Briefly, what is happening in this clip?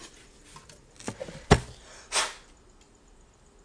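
A beer can being handled and drunk from.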